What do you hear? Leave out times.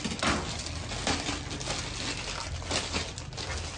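Plastic bread-roll packet crinkling and rustling as it is torn open and handled and the pav rolls are pulled out, with several sharper crackles along the way.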